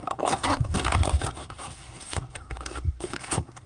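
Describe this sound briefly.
Trading card pack wrapper being torn and crinkled open by hand.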